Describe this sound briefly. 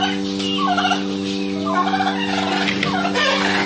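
Turkeys gobbling again and again in quick rattling calls, over a steady low hum.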